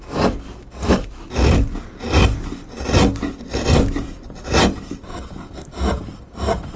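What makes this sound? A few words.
wood gouge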